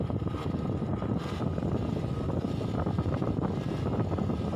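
Motorcycle running along a rough dirt mountain trail: a loud, steady low rumble of engine and wind noise on the microphone.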